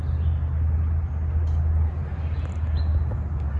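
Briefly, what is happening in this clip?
A steady low hum runs throughout, with a few faint bird chirps over it.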